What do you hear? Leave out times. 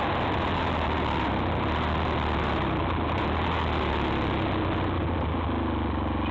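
Xingyue XY250STXE quad's engine under way.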